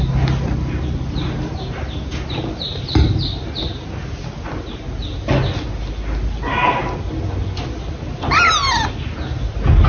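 Newborn kitten mewing faintly twice, thin high cries, the second rising then falling in pitch near the end. A sharp tap about three seconds in, and a soft thump near the end as it is handled.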